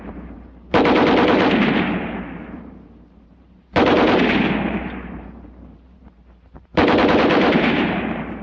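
Tripod-mounted American .30-calibre heavy machine gun firing short bursts of rapid fire about every three seconds, four bursts in all, each dying away over a couple of seconds.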